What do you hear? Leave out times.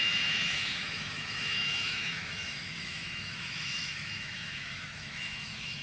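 Cessna Citation 560 business jet's twin turbofan engines whining at taxi power.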